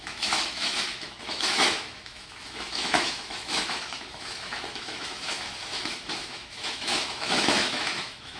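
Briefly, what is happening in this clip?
Christmas wrapping paper being torn and crinkled by hand as a present is unwrapped: a series of rips and rustles.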